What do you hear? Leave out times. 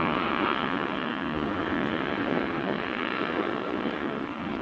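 Boeing 777-200ER's GE90-94B turbofan engines running at taxi power.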